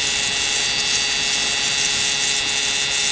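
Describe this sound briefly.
CNC plasma cutter torch cutting steel plate.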